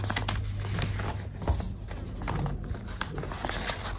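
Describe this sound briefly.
Hands handling paper: irregular crinkling and rustling with short tearing sounds, over a faint steady low hum.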